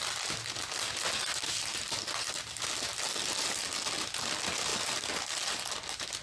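Plastic packaging crinkling and crackling continuously as it is handled and folded.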